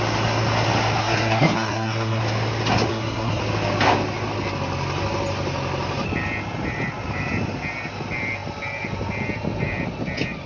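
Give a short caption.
Diesel engine of a JCB backhoe loader running steadily.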